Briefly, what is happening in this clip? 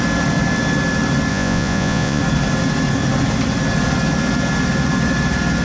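Tractor engine running steadily under load, driving a front-mounted snowblower as it throws snow, heard from inside the cab. A steady whine sits over the engine's rumble.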